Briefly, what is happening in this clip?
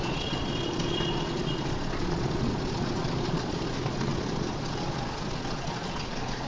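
Overflowing overhead water tank's water pouring and splashing steadily onto a concrete rooftop, a continuous even rush of falling water. A few short high chirps come through it now and then.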